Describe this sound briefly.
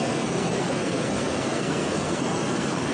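Fast-flowing mountain stream rushing steadily.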